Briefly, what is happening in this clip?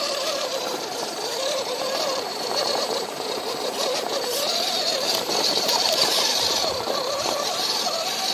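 Electric motor and gears of a Redcat Gen8 RC rock crawler whining, the pitch rising and falling with the throttle as it crawls over rock.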